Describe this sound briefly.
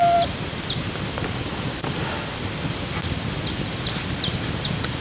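Small birds chirping: two quick runs of short, high, repeated chirps.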